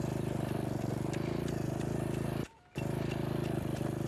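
A small engine running steadily with an even, fast pulse. It cuts out abruptly for a moment a little before the three-second mark, then carries on.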